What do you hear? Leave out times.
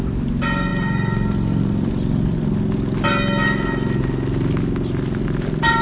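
Tower clock bell striking the hour of eight.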